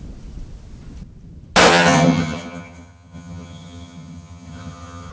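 A single shot from an AR-15 carbine, fired about one and a half seconds in: one sharp, loud report that dies away over about a second, leaving faint ringing. It is one aimed shot of a group being fired to zero the rifle.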